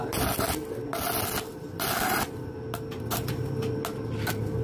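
Stick-welding arc crackling on thin 0.7 mm square steel tube, struck in several short bursts with gaps between, then scattered sharp clicks. A steady hum runs underneath.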